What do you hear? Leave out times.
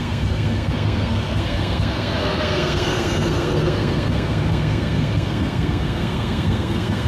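Avanti West Coast Class 390 Pendolino electric train passing slowly at the platform edge.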